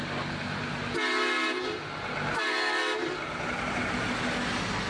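Two blasts of a truck horn, each under a second, about a second in and again near the middle, over the steady running of a Scania R520's V8 diesel engine as the cement mixer truck drives past.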